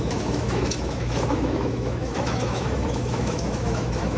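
Restaurant dining-room background noise: a steady low hum with a faint diffuse murmur of the room over it.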